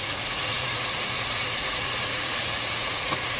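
A shallow layer of water boiling hard in a pan around meatballs, making a steady sizzling hiss.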